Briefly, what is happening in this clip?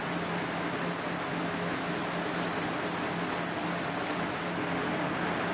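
Gravity-feed spray gun hissing as it sprays paint, over a steady fan-like hum.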